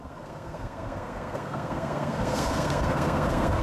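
A passing road vehicle, its engine and road noise growing steadily louder throughout.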